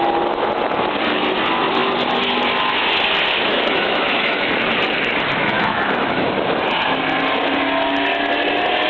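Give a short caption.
Late model race cars running laps on an oval track, engines loud and steady, their pitch rising and falling again and again as the cars accelerate and pass.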